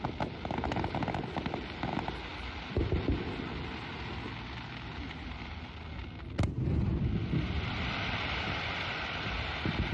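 Aerial firework shells bursting: several booms in the first few seconds, then one sharp loud bang about six and a half seconds in. A steady hiss follows as the gold stars fall, with more booms near the end.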